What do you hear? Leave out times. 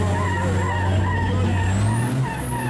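Diesel semi-truck tractor revving hard again and again during a burnout, its engine note rising and falling over and over. A high wavering whine rides over the revs for much of the time.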